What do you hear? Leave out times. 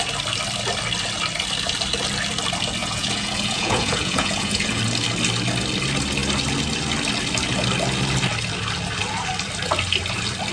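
Water from a wall tap pouring in a steady stream into a plastic basin already full of water, with occasional splashing as a small monkey paws at the water and climbs into it.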